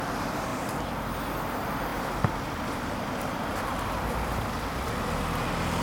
Embassy of the Russian Federation - "Stop Putin, Stop the War!" 5